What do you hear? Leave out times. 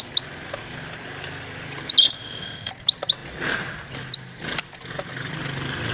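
A caged European goldfinch gives short, high chirps and beats its wings about the cage, with sharp clicks as it knocks the bars, over a low engine hum from street traffic.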